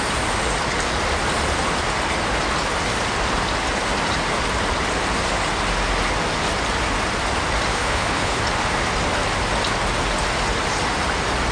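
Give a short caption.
Steady rainfall: an even hiss of rain, with now and then a single louder drop ticking.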